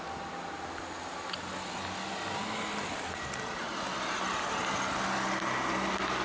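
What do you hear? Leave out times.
A car driving past on the street.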